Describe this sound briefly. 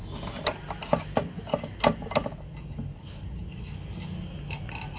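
Light metal clicks and taps as the steel lever handle of a hand-press juicer is fitted onto its pivot and a bolt is pushed through.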